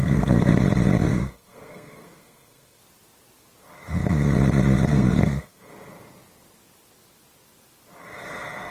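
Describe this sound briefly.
Slow, steady snoring.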